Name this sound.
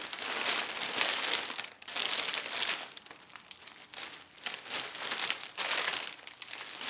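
plastic wrapping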